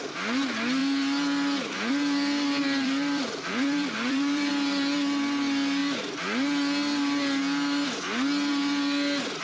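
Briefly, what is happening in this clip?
Ski-Doo snowmobile engine revving hard under load on a steep climb.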